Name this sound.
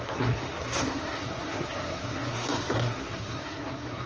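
cooking pot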